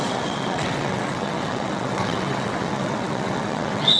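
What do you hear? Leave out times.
Volleyball referee's whistle over steady gym crowd noise.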